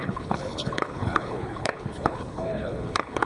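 Sharp, irregular knocks of paddleball play, a hard rubber ball struck by paddles and bouncing off wall and concrete, several a second, under people talking in the background.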